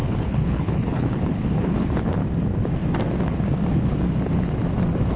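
Wind buffeting the microphone of a phone riding on a moving motorcycle: a steady, loud, low rumble.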